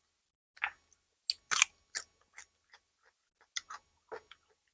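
Close-up eating sounds of a person chewing with an open mouth: about a dozen short, irregular wet smacks and clicks, the loudest about two seconds in.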